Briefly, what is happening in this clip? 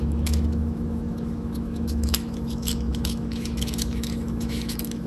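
Scattered small clicks and light handling noise as fingers work the mainspring out of an Atmos 528 mainspring barrel, over a steady low hum.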